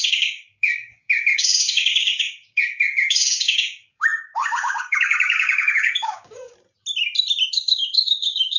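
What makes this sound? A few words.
white-rumped shama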